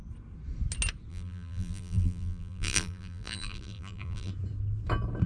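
Sharp metal clinks with a short ring as tools and the 13 mm bolt are worked off a Brembo front brake caliper: single clinks about half a second in and two and a half seconds in, then a quick cluster near the end.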